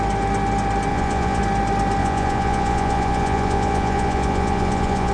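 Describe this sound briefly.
Jet fuel truck's engine running steadily, driving its fuel pump through the PTO while fuel is pumped through the meter. A constant drone with a steady high-pitched tone on top.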